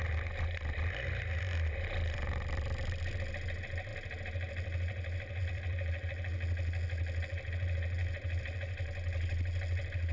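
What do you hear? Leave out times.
Classic motorcycle engines idling in a start queue.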